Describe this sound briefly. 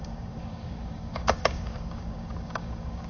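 Small screwdriver driving a screw into the plastic case of a radio transmitter.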